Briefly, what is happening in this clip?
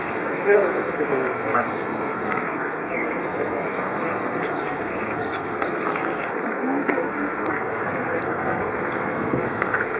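Outdoor park ambience.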